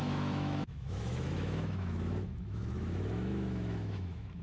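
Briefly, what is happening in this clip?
Small-block Chevy 305 V8 in a 1989 Chevrolet CK1500 pickup revving hard.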